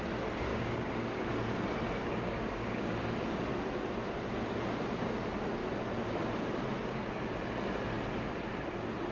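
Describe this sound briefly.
New York City subway train running past an underground station platform: a loud, steady rumble of wheels on rail with a low hum and a faint whine.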